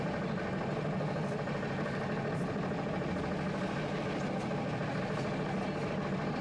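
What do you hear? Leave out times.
Steady running noise inside a moving ZiU-682G trolleybus: the electric traction drive hums under road and body noise.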